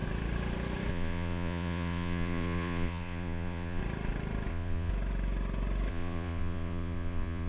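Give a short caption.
Go-kart engine heard from the driver's seat, running hard through the laps, its pitch rising and falling over and over as the throttle is opened and eased.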